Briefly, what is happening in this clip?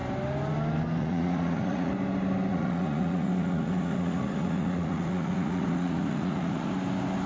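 John Deere 7750i forage harvester running under load while chopping maize.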